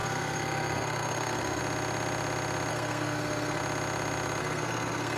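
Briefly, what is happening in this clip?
Front-loading washing machine on a 1200 spin cycle, its drum spinning at a steady high speed with the laundry pinned to the drum wall, giving an unchanging drone with several constant tones.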